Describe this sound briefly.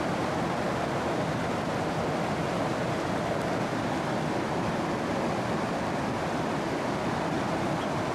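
Steady, even rush of water pouring over a large waterfall.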